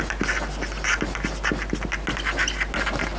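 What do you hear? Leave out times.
Marker pen writing on a whiteboard: a run of short scratchy strokes and light taps as words are written.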